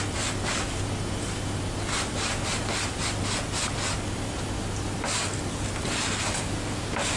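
Plastic laundry basket scraping on wooden floorboards as it is pushed along in short strokes: a quick run of about seven in the middle, then a few more spaced out near the end.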